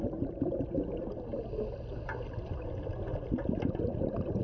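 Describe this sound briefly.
Underwater sound heard through a camera's housing: a steady rush of seawater with the dive boat's machinery humming through the hull.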